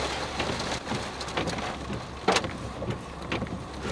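Heavy rain pelting a vehicle's windshield and roof, heard from inside the cab as a steady rush. A few sharp knocks of harder drops or stones strike the glass, the loudest about two and a half seconds in.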